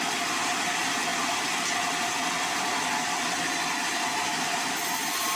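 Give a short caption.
Band sawmill running steadily while sawing a sonokeling (Indian rosewood) log into a plank, a constant whine over a steady rushing noise.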